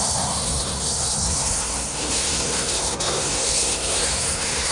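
Aerosol spray can of John Deere yellow paint hissing steadily as the final coat is sprayed on.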